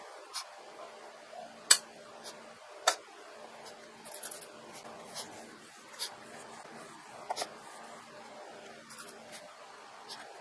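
Handheld sharpening stone worked along a steel kitchen knife blade lying on a ceramic tile: faint scraping with irregular sharp clicks about once a second, the loudest two about one and a half and three seconds in.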